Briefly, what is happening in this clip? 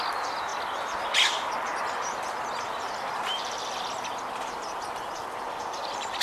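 Loud, harsh bird squawks in quick runs.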